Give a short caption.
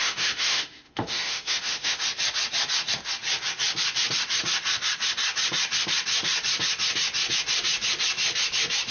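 Sandpaper rubbed by hand over the rusty, pitted steel face of an old axe head in fast, even back-and-forth strokes.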